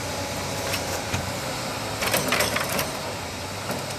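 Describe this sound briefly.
Kobelco hydraulic excavator's diesel engine running steadily.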